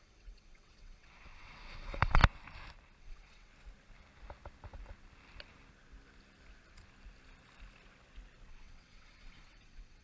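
Small waves lapping at the shoreline under light wind. About two seconds in, a rushing swell peaks in a sharp knock, the loudest sound, followed a little later by a few faint clicks.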